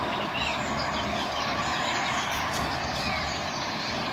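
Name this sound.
outdoor ambience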